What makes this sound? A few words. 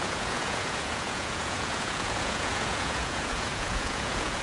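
rain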